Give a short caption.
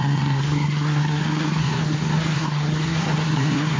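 Small motorcycle engine running steadily while riding, with road and wind noise; the engine note eases off briefly a couple of times.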